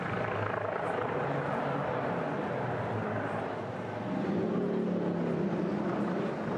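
A motor engine running steadily, a low even hum that changes pitch and grows slightly louder about four and a half seconds in.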